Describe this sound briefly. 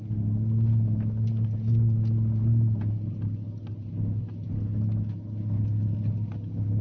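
Nissan Titan pickup's V8 engine heard from inside the cab at low speed on a muddy trail, the throttle swelling and easing off several times. Occasional light knocks and clicks sound over it.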